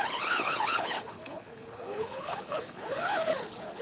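Radio-controlled scale Land Rover Defender crawler's electric motor and gearbox whining, its pitch rising and falling as the throttle is worked while it claws up a dirt slope.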